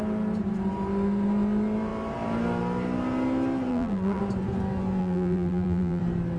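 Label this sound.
car engine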